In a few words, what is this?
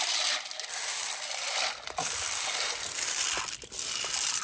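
water splashing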